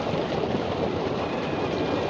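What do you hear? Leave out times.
Steady water gushing from a large pipe outlet and splashing into a concrete tank of water, unbroken throughout.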